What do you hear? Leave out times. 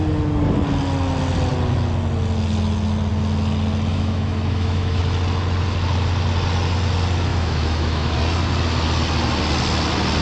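Forage harvester and tractors running close by while chopping maize.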